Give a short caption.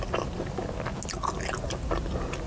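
A person chewing a mouthful of spicy stir-fried mian feizi: wet mouth noises and irregular smacking clicks.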